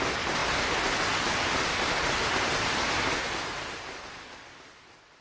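Steady rushing hiss of noise, even and without rhythm, that fades away smoothly from about three and a half seconds in.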